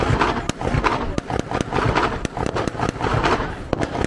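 Scattered gunshots, sharp single cracks at irregular intervals, several a second, over the steady sound of an engine running.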